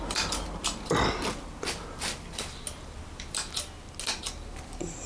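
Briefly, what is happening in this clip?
Bonsai pruning scissors snipping twigs off a Chinese elm.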